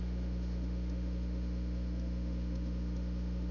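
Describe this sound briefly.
Steady electrical mains hum: a low, unchanging buzz made of many evenly spaced overtones.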